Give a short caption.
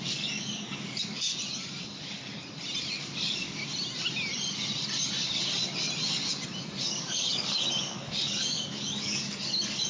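Birds chirping and twittering.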